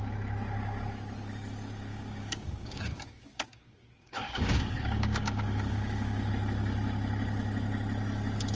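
Nissan Safari engine idling, then switched off about two and a half seconds in and restarted a second and a half later. The rebuilt starter catches it at once and it settles back into a steady idle, the starter now cranking fast after its flood-water damage was cleaned out and its Bendix drive and solenoid were replaced.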